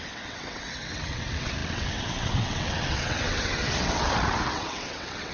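A car passing on the wet, slushy road: tyre hiss swelling to a peak about four seconds in, then fading, over a low rumble.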